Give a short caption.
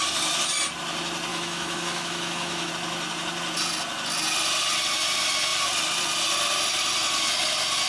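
Small bandsaw with a wood-cutting rip blade cutting through 6–8 mm aluminium plate: a steady rasping cut over the running motor.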